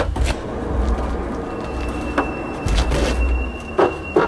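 A stepladder being lifted and stood against a house wall: a few light clanks as it is raised, then a sharp knock about four seconds in as it comes to rest, with a softer knock just after.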